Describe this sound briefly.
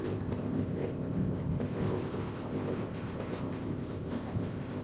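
A freight train's empty flatcars rolling past, steel wheels clacking on the rails over a steady rumble.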